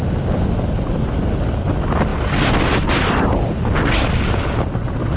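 Wind buffeting an action camera's microphone as a skier runs downhill at about 25 km/h, a steady low rumble. Skis hiss and scrape over the snow in several louder swells as they carve through turns.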